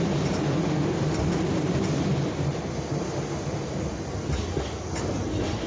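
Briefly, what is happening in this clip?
Hankyu 8000-series electric train running, heard from inside the front car: a steady rumble of wheels on rail.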